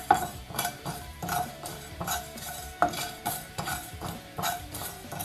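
A wooden spatula stirring and scraping whole spices around a dry kadai as they are roasted without oil. The strokes come about two or three a second, and each knock sets the pan ringing briefly.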